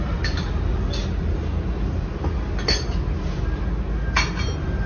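Kitchenware clinking four times, short sharp ringing clinks, over a steady low rumble.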